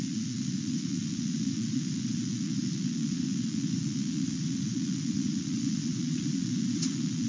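Steady background hiss and low rumble with no speech, with one faint tick about six and a half seconds in.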